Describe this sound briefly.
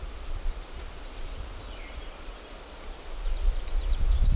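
Outdoor marsh ambience with a few faint, high songbird phrases.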